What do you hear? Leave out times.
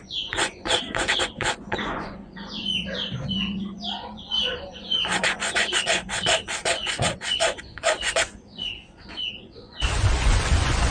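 A Marie's C7401 4B graphite pencil rasping over drawing paper as a mouth is sketched.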